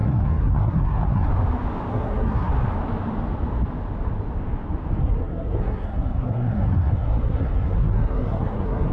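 City street ambience: a continuous low rumble with a haze of distant traffic and street noise.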